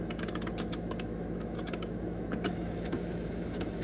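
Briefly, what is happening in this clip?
Keys of an IBM 5110 computer keyboard being typed in scattered clicks and short runs, over the machine's steady running hum.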